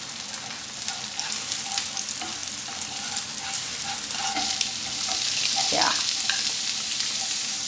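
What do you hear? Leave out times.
Scrambled egg and sliced onion sizzling in hot oil in a nonstick frying pan, stirred now and then with wooden chopsticks that scrape and tap the pan.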